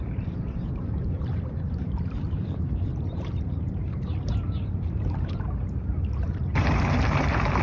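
Light knife scraping as the slime is scraped off a channel catfish's skin, over a low steady rumble. About six and a half seconds in, a cut to the steady, louder sizzle of catfish fillets deep-frying in oil.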